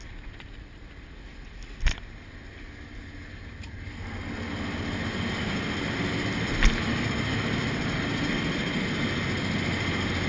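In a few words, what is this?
ship machinery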